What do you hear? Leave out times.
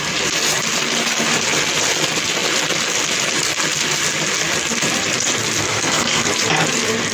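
Malpua batter deep-frying in hot oil: a steady sizzle with fine crackling from the oil bubbling around the puffing pancake.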